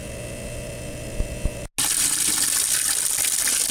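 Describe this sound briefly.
Running water.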